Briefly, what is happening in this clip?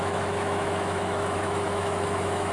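Bobcat S205 skid steer's Kubota 66 hp turbo diesel engine running steadily as the machine drives.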